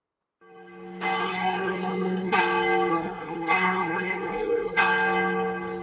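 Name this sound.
church bell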